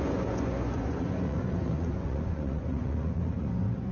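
Steady rushing air noise over a low hum, slowly easing quieter, like a small fan or blower running.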